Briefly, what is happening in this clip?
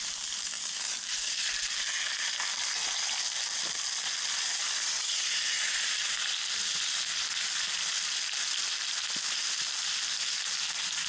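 Steak searing in oil in a cast-iron skillet.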